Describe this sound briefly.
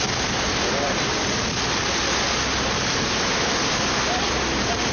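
Churning, rushing water in a motor launch's wake, a loud steady wash, with the boat's engine running steadily underneath.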